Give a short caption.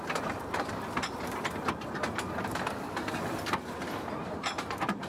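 Riding aboard a narrow-gauge steam train hauled by a Quarry Hunslet 0-4-0T tank engine: a steady running rumble with irregular clicks and rattles from the carriage wheels over the track.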